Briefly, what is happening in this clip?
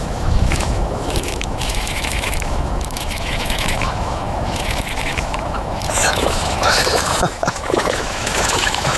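Wind buffeting the microphone in a steady low rumble.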